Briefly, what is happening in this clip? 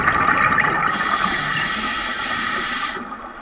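Scuba diver's breathing heard underwater.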